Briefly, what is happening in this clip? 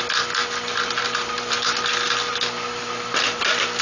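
Light, irregular clicks and rattles of a rifle bipod's metal parts being worked by hand as it is taken off the rifle stock.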